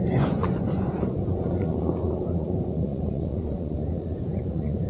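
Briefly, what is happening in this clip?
Outdoor ambience: an insect's steady high-pitched trill at one constant pitch, over a low background hush, with a few faint short chirps.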